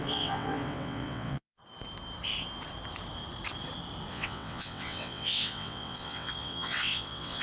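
Insects in roadside forest calling with a steady, high-pitched whine, with scattered short clicks. It drops out briefly about one and a half seconds in.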